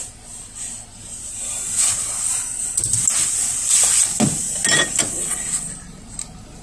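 A quick run of knocks and clicks inside the car cabin: a hand handling something on the dashboard, over a faint steady hiss from the car wash spray.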